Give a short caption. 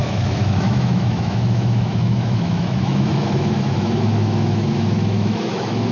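Monster truck engines running loud, supercharged V8s giving a steady deep drone with some revving.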